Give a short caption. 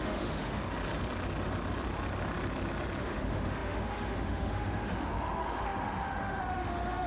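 A field of Ford Crown Victoria V8 stock cars running together round a dirt oval, their engines rising and falling in pitch as they go through the turns.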